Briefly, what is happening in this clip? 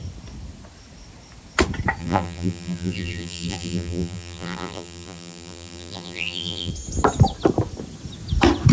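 Kitchen knife cutting vegetables on a wooden cutting board.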